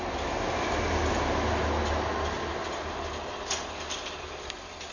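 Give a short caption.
Mamod SL3 live-steam toy locomotive running along the track: a steady hiss and rattle of its steam and wheels.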